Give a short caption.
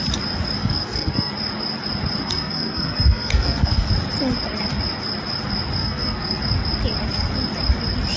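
A cricket trilling steadily at a high pitch, with low thumps and rustling from hair clips and a card being handled close to the microphone, and a few sharp clicks.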